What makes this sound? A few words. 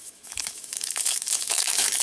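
trading cards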